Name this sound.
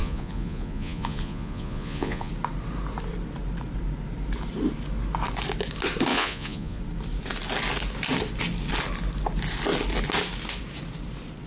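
plastic wrap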